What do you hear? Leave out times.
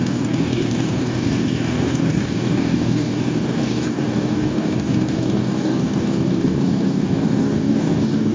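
Sport motorcycle engines running steadily at highway cruising speed, heard from a moving motorcycle.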